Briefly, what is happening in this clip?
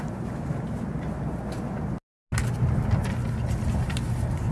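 Shinkansen Nozomi bullet train cabin noise.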